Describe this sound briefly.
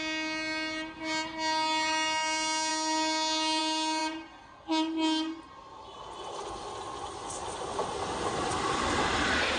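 Electric locomotive's horn sounding a long blast with a short break.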